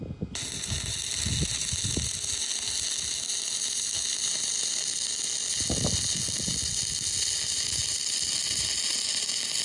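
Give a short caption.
Stick welding arc from a 3/32 in. 7014 electrode run on DCEN.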